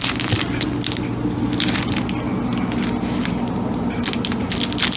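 Mini wirehaired dachshund puppy chewing and shaking a plush toy, making crinkling, crunching noises in short bursts: several in the first half, then a quicker cluster near the end.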